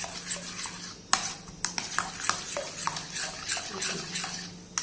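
A metal spoon stirring thick curd into black rice porridge in a bowl, with irregular light clinks and scrapes of the spoon against the bowl.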